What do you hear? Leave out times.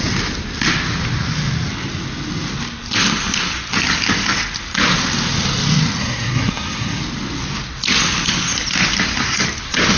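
Inline skates on a paved plaza: scattered sharp clacks and thuds of wheels and frames hitting the ground.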